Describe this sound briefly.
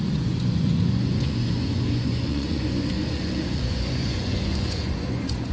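A motor vehicle's engine running with a low, steady hum, over which come a few sharp metal clicks from the Schneider Super Angulon lens's leaf shutter and its levers being worked by hand.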